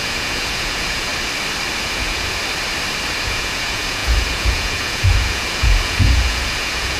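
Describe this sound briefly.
Creek rapids rushing in a steady, even hiss.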